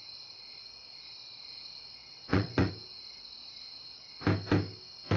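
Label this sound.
knocking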